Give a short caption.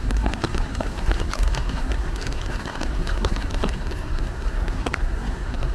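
Steady rain falling, with many separate drops tapping sharply close by at irregular moments, over a low rumble.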